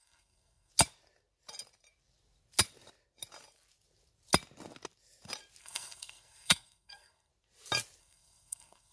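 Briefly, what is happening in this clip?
A metal digging tool striking and scraping stones in rocky soil while a wild bellflower root is dug out.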